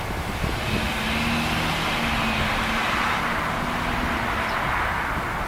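An aircraft engine droning overhead, swelling about a second in and fading toward the end, over a steady low rumble.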